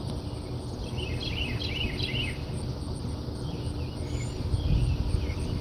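Outdoor evening ambience: a steady low rumble with a faint hum under it. A run of quick, high chirps comes about a second in, and fainter chirps come again later.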